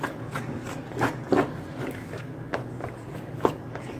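A hand mixing thick, wet chicken batter in a plastic container: short, irregular squishing clicks as the fingers work through it.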